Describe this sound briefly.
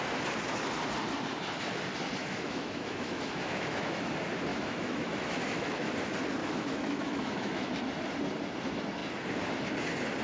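Freight train of autorack cars rolling past: a steady, continuous rumble and rattle of steel wheels on the rails, with occasional sharper clicks.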